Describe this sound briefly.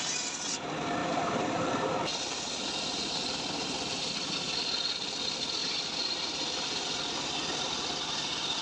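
Homemade circular saw bench ripping trembesi (rain tree) timber: the spinning blade cuts continuously through boards and a bark-edged slab, the tone shifting several times as each piece is fed through.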